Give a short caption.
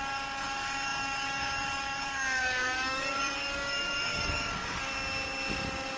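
T-Rex 600 Nitro Pro radio-controlled model helicopter in flight, its OS 50 Hyper two-stroke nitro engine with a Hatori performance muffler running steadily.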